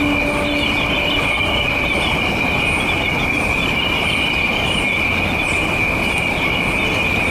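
Steady high-pitched chorus of insects droning without a break, with a faint higher chirp repeating at a regular beat above it.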